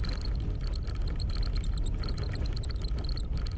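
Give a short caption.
Steady engine and road noise heard from inside an off-road 4x4's cabin as it drives along a rough dirt track, with many short rattles and knocks from the vehicle jolting over the bumps.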